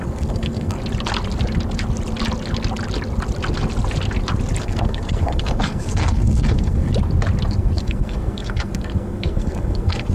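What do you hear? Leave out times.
Water lapping and splashing in quick irregular slaps against the hull of a small Snark sailboat under sail.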